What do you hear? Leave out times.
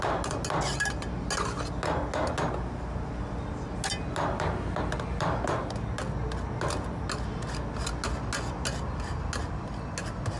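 Metal spatulas tapping and scraping on the cold steel plate of an iron-plate rolled ice cream griddle.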